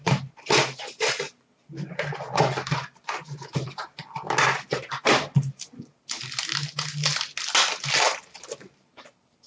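Hockey card packs and their wrappers being torn open and handled: a run of short, irregular rustles, crinkles and rips, with cards slid and shuffled by hand.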